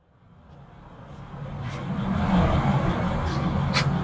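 A low, steady vehicle rumble of outdoor ambience fades in from silence, swelling over the first two seconds and then holding level, with a sharp click near the end.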